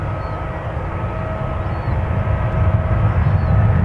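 Airbus A320-200 airliner's jet engines during the landing rollout just after touchdown: a deep rumble with a steady whine over it, growing louder from about two seconds in.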